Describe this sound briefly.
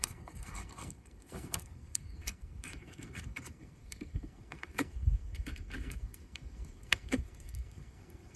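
Close handling sounds of a thin bent wooden hoop being worked and bound against a wall of wooden poles: scattered small clicks, creaks and rustles.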